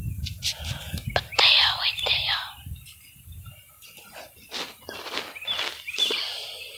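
A person whispering softly, in short phrases with pauses, and a few faint clicks between them.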